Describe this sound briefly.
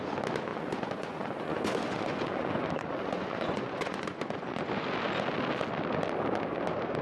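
Many fireworks and firecrackers going off at once: a dense, unbroken crackle of bangs and pops.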